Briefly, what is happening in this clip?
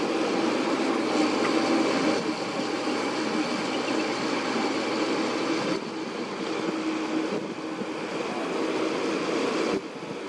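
Komatsu PC78US mini excavator's diesel engine running steadily under load, with a steady hum, while the machine digs and swings earth. The sound changes abruptly a few times.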